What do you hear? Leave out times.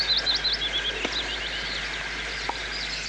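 Songbirds chirping and twittering.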